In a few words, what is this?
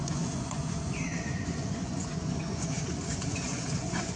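ambience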